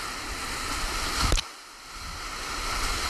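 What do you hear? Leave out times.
Steady rush of whitewater rapids.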